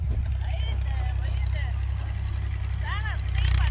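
IMT 539 tractor's three-cylinder diesel engine, heard from a distance as a steady low drone while ploughing. A faint voice calls out from afar about a second in and again near three seconds.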